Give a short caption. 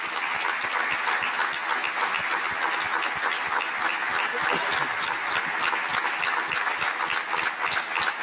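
Audience applauding, many hands clapping.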